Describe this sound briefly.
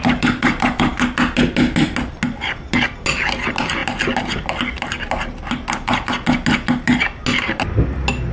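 A metal spoon stirring and mashing banana paste in a ceramic bowl.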